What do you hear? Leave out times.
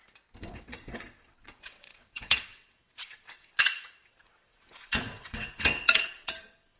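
Metal brackets of a universal mobile-base kit clinking and clattering as they are handled and set against a wooden board, in irregular bursts with a few ringing clinks.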